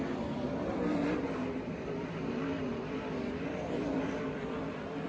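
410 sprint car's V8 engine running hard around a dirt oval, its pitch rising and falling over and over as the throttle comes on and off.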